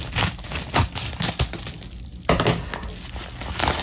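Scissors cutting open a padded mailer, with the envelope crinkling and rustling as it is handled. There are irregular sharp snips and clicks throughout.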